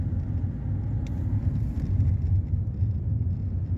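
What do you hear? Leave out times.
Car driving at steady speed, heard from inside the cabin: a steady low rumble of engine and tyre noise.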